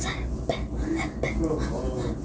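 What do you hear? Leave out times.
A girl's faint whispering, with soft rustles and light clicks scattered through it.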